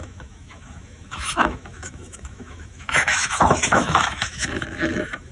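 A stiff board-book page being handled and turned, a brief rustle about one and a half seconds in, then about two and a half seconds of paper rustling and light taps as the page turns over from about three seconds in.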